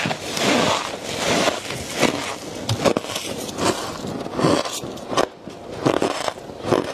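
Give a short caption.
Crisp freezer frost being handled and eaten: handfuls scraped and squeezed by gloved hands in the freezer, and bitten and chewed with crackly crunches. The sounds come in an irregular run of short crunching bursts.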